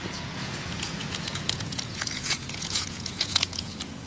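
Paper and clear plastic tape crinkling and crackling as hands unfold a folded paper coin sleeve, with irregular sharp crackles, most of them in the middle.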